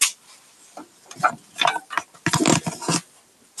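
A few faint, scattered clicks and light knocks of handling in a small room, with a short cluster of slightly louder knocks about two and a half seconds in.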